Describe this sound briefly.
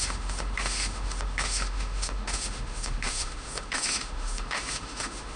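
A tarot deck being shuffled by hand: the cards slap and riffle against each other in an irregular run of short, soft clicks.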